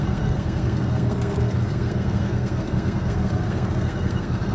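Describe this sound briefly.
Boat's outboard motor running steadily at trolling speed, a constant low drone.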